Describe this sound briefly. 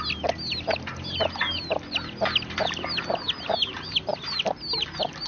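A group of ducklings peeping continuously.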